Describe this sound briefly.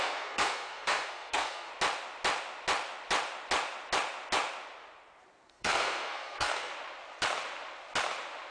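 EAA Witness .45 ACP all-steel semi-automatic pistol firing in rapid strings.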